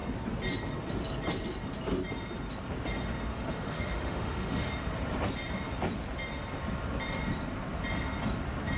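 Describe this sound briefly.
An Amtrak P42DC diesel locomotive rolls slowly past at close range with a steady whine.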